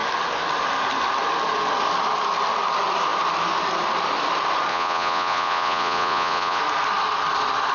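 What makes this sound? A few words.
model train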